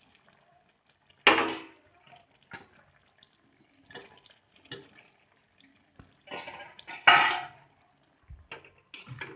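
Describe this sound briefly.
A utensil stirring potato and soya chunk curry in a cooking pan, knocking and scraping against the pan in irregular strokes.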